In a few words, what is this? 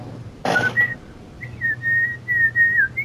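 whistling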